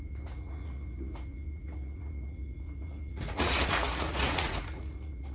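Plastic bag of shredded cheese rustling and crinkling as it is handled, about three and a half seconds in and lasting a little over a second, after a few faint ticks, over a low steady hum.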